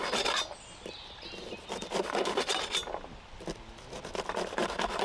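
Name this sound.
knife chopping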